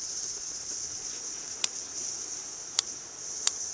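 A lit backpacking canister stove burner hissing steadily. Three sharp clicks sound about a second apart from a piezo igniter on a second canister stove, which fails to light because its butane-propane fuel is too cold.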